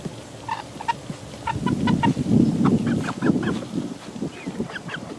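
Young 11-week-old chickens making many short, repeated calls. A louder stretch of rustling noise runs through the middle.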